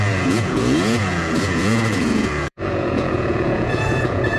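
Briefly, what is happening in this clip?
Honda CR250R 250cc single-cylinder two-stroke engine revving up and down repeatedly as the bike is ridden over a muddy trail.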